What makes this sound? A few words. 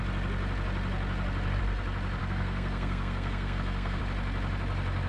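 tractor engine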